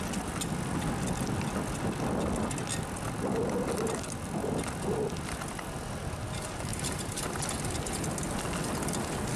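Riding noise of a bicycle on a paved trail: a steady rumble of wind on the microphone and tyres on the pavement, with scattered clicks and rattles from the bike.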